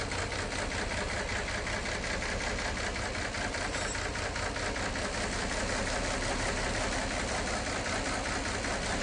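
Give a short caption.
Cummins N14 inline-six marine diesel running steadily at a low, even speed, just started after new injectors were fitted, with its rocker covers off.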